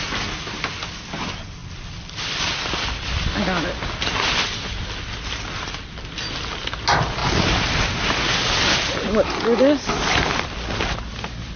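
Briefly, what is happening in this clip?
A thin plastic trash bag rustling and crinkling as it is pulled from a dumpster with a grabber tool and carried along, with steady handling noise throughout.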